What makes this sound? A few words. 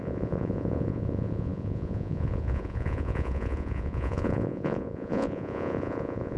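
car exhaust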